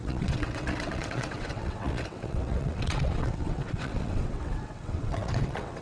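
Sewing machine stitching through fabric, a low running hum with scattered irregular clicks.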